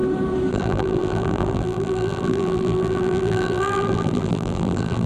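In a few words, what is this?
steam whistle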